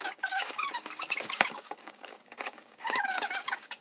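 Packing tape being peeled off a cardboard box, with short, wavering, high squeals and crackling as it comes away.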